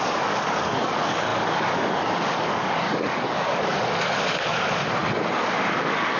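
Steady rush of traffic on a nearby highway, mixed with wind buffeting the microphone in a few brief gusts.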